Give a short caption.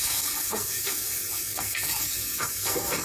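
A metal spoon stirring a thick, wet egg-and-vegetable batter in a bowl, with a soft wet churning sound and a few light clicks of the spoon against the bowl.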